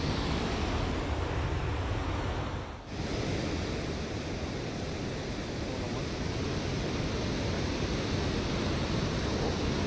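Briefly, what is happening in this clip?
Steady rush of water pouring through the open spillway gates of a dam, mixed with wind on the microphone.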